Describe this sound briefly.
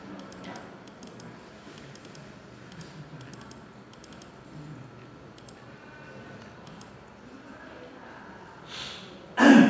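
Scattered faint computer-mouse clicks over a low murmur of voices.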